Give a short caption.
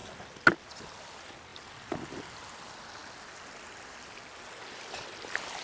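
Boots crunching over loose river stones and stones knocking together as they are picked up, over a small stream running steadily.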